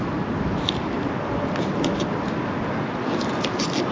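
Masking tape being pulled off its roll and laid along a window edge: a sharp click right at the start, then faint, scattered crackles of tape peeling, over a steady low background noise.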